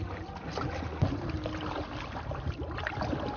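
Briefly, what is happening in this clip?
Hand paddles of a shikara dipping and pulling through river water.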